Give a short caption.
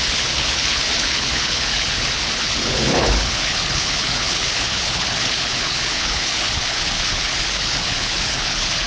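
Heavy rain pouring down in a strong storm, a dense, even hiss.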